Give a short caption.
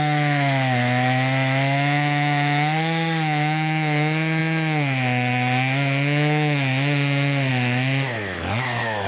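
Two-stroke gas chainsaw cutting through a fallen log at high revs, its pitch wavering as it is loaded in the cut.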